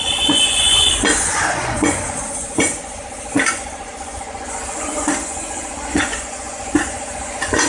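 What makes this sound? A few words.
tyre lever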